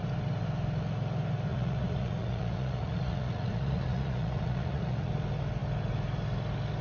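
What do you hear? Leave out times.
Heavy diesel truck engines running steadily, a low continuous drone that holds without revving.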